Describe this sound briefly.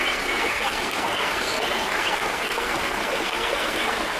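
Shallow woodland stream running over rocks: a steady rush and babble of water.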